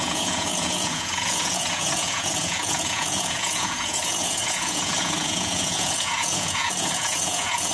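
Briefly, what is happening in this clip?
Electric hand mixer switching on and running steadily, its wire beaters whisking egg and oil into mayonnaise against the sides of a ceramic bowl.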